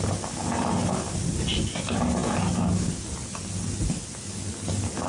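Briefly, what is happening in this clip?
Soft reformed gym chalk squeezed and crushed by hand, crumbling into powder in about three bursts of soft crunching, with a steady low hum underneath.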